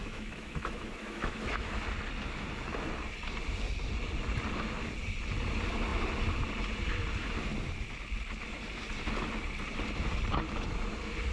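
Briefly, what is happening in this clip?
Mountain bike riding down a dirt singletrack: a steady rush of wind on the microphone, mixed with tyres rolling over dirt and loose stones and scattered small knocks and rattles from the bike.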